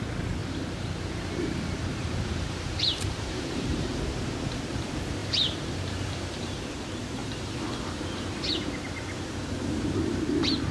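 A small bird chirping: four short, high chirps a few seconds apart, over a steady low outdoor background.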